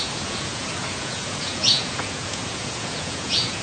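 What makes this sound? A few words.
bird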